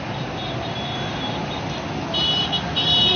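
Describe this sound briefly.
Steady road-traffic noise.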